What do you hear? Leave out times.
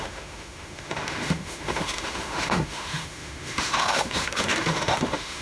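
Paper pages of a spiral-bound book being turned and handled.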